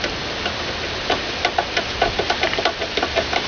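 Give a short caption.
Sharp clicking as a threaded screw is driven into a LiftMaster garage door opener's frame with a hand-turned 1/4-inch nut driver.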